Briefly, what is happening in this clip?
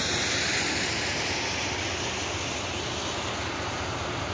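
Cars passing on a wet road, their tyres hissing on the wet pavement.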